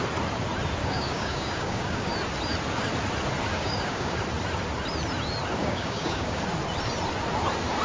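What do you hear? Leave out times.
Sea waves breaking and washing up a sandy beach, a steady rush of surf. Birds call faintly over it.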